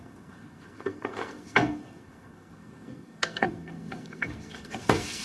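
Metal clinks and scrapes as a replacement gear and sprocket assembly is worked down into a garage door opener's steel chassis until it seats. A handful of short knocks, the loudest about one and a half seconds in.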